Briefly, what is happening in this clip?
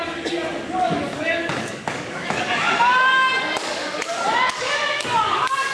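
Repeated heavy thuds of wrestlers' bodies and feet hitting the wrestling ring's canvas mat, mixed with people shouting.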